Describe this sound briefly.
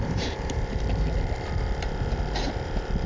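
Soft knocks and rustles of hands handling a caught fish and fishing gear, over a steady low hum.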